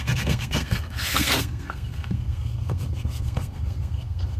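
A wooden butter knife used as a bone folder rubbing along cardboard to crease and smooth it, with one louder scraping stroke about a second in, then faint light scratching.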